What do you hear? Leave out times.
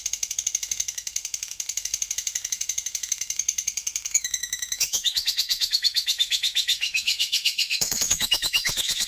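Lovebird giving a long, unbroken 'ngekek' chatter.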